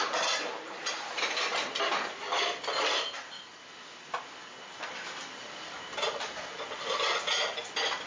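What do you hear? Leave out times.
Ceramic bowls, plates and chopsticks clinking and knocking against each other and a steel counter as a bowl of ramen is assembled, in short irregular bursts of clatter.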